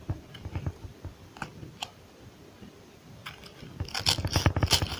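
Clear plastic zip-top bag crinkling as it is handled: a few scattered crackles and clicks, then a denser, louder burst of crinkling about four seconds in.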